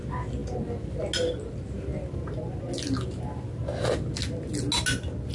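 Close-miked eating sounds: chewing and wet mouth noises, with a few short sharp clicks about three and a half and four and a half seconds in as a spoonful goes into the mouth.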